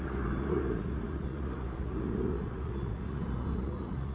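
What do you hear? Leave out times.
Jet airliner passing overhead: a steady roar that slowly fades.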